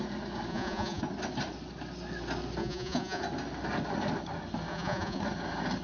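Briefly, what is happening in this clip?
Tata Hitachi EX200 Super excavator's diesel engine running under load as it works its hydraulics, with the steel bucket scraping through rocky earth and stones clattering.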